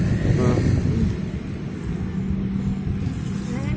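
Low, steady hum of an engine idling nearby, with a short faint voice under a second in.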